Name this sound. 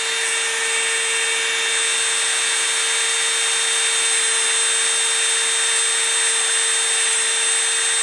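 rotary tool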